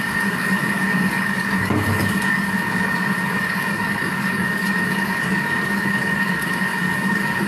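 Thermomix food processor running steadily for about ten seconds, a low motor hum with a steady high whine, its blades turning in reverse at speed 3 to stir chopped vegetables gently into the egg-and-cream quiche batter. A single knock sounds about one and a half seconds in.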